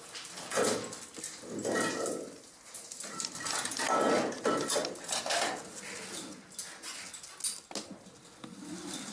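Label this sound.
climbing gear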